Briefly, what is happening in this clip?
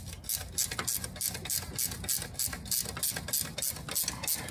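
Hand ratchet wrench clicking as it loosens a 3/4-inch banjo bolt on a tractor's hydraulic high-pressure line: a few scattered clicks.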